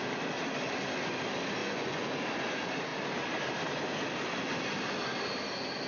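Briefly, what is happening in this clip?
Open-top coal hopper cars of a CSX freight train rolling past close by: a loud, steady rumble of steel wheels on rail.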